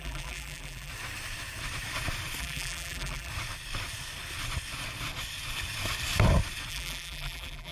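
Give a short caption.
Steady rumbling and scraping of movement over a packed-snow road.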